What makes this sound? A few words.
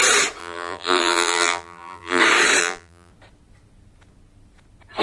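breathing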